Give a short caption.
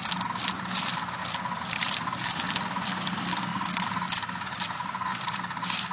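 A cicada buzzing and flapping its wings as it spins on its side on concrete.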